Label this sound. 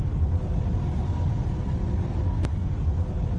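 fork on plate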